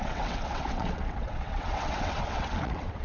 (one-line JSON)
{"title": "Quevillon, France - Boats", "date": "2016-09-18 12:50:00", "description": "Three industrial boats are passing by on the Seine river, the Bangkok, the Jasmine C and the Orca. All these boats are going to Rouen industrial harbor.", "latitude": "49.42", "longitude": "0.94", "altitude": "2", "timezone": "Europe/Paris"}